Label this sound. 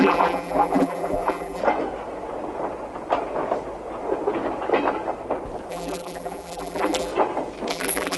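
knocks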